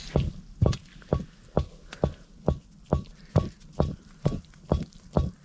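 Wooden paddle knocking against a cast aluminium pot as porridge is stirred over a wood fire, with flour being sprinkled in. The knocks are steady and rhythmic, about two a second, each with a short metallic ring.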